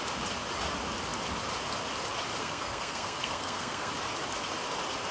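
Heavy rain falling steadily: a constant hiss dotted with many small drop ticks.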